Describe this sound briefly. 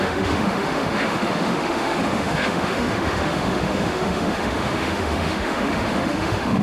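Steady wash of surf and wind on the shore.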